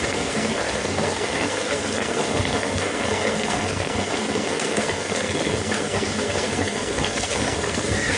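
Mushroom and tomato curry simmering in a wok over a wood fire: a steady bubbling hiss with a few faint ticks.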